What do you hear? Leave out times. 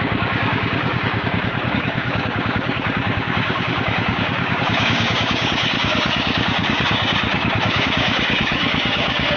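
Homemade engine-driven circular saw running steadily, its engine pulsing in a fast even beat.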